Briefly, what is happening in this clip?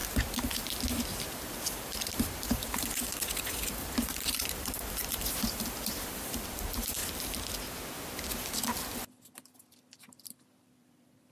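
Close-up handling of a metal enamel pin, its rubber clasp and a cardboard backing card as the pin is pushed through and fastened: a run of small clicks, taps and rubbing.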